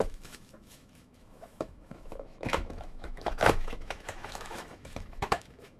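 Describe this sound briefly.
Plastic shrink-wrap being torn off a trading-card hobby box and the box opened, with crinkling of the wrap and foil packs in irregular bursts.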